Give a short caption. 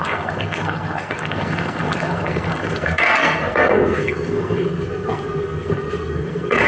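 Metal spatula scraping and clanking in a pan of simmering pork curry, with a few loud metallic clanks as a metal lid is put on and taken off. The thick, reducing curry bubbles softly underneath.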